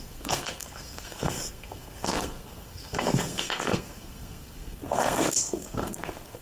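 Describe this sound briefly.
Irregular crunching footsteps on loose rock and grit on a cave floor, about seven short scrapes with quiet between them.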